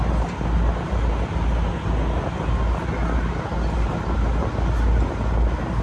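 Wind buffeting the microphone in uneven gusts of low rumble over a steady rush of noise, as recorded from a moving river tour boat.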